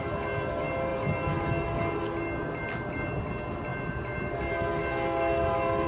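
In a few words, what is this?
train horn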